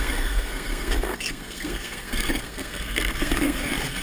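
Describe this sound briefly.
A snowboard sliding and scraping over packed snow, heard from a camera worn by the rider.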